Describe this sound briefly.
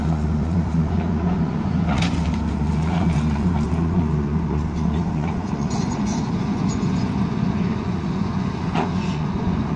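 Tata Hitachi hydraulic excavator's diesel engine running steadily under digging load, with scattered sharp knocks and scrapes as the bucket works through soil and rock.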